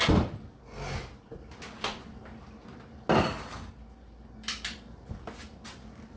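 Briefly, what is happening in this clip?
Whirlpool dishwasher running through its final rinse: a low steady hum with irregular clicks and knocks scattered throughout, and a few longer rattly stretches.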